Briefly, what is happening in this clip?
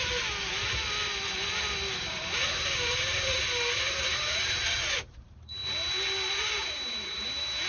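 A few knocks and clicks.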